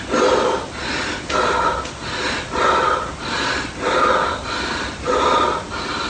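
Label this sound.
breathing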